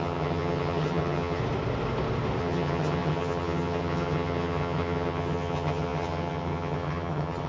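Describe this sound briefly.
Kenworth W900L semi truck running at steady highway speed: a continuous low diesel engine drone mixed with road noise.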